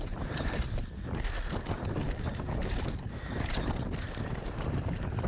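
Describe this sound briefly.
Wind buffeting the microphone of a camera on a downhill mountain bike at speed, over the steady rumble of knobby tyres on a dirt trail, with the bike rattling and knocking as it runs over roots and bumps.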